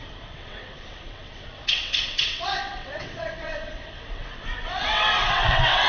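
Three sharp smacks in quick succession about one and a half seconds in, kickboxing blows landing, followed by a few shouts and then crowd voices swelling loudly near the end.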